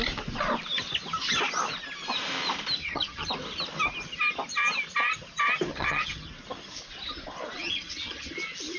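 Free-range poultry calling, noisy: a loud harsh call right at the start, then a run of short, repeated chattering calls, thickest between about three and a half and six seconds in.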